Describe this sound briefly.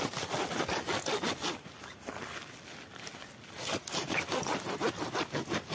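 Dry, brittle desert shrubs being torn up by hand for firewood.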